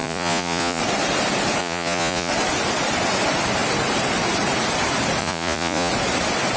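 Fast-flowing floodwater rushing down a street: a steady, even rush of water.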